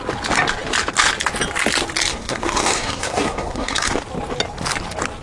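Crisp fried puri (fuchka) shells being cracked open with fingers and crunched while eating, in quick irregular crackles.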